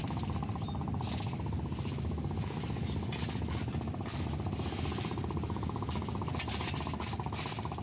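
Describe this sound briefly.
A small engine running steadily with a low, fast-pulsing rumble, with scattered scrapes and clinks of a metal spatula stirring food in a pan.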